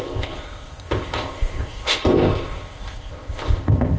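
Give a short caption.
A climber's hands and shoes thudding and slapping against the holds and wall panels of an indoor bouldering wall, a steady string of knocks and thumps through the whole climb.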